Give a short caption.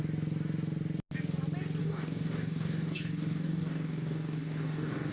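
Small motorcycle engine running steadily, its pitch drifting slowly up and down.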